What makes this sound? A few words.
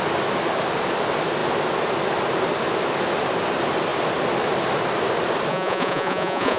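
noise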